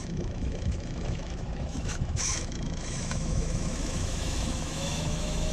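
Boat's outboard motor running steadily at low speed, with a couple of brief knocks around the boat.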